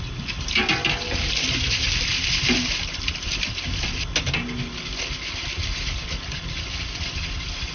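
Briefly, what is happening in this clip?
Glass jars being washed by hand in a basin of water: water splashing and sloshing, with glass clinking against glass in short clicks.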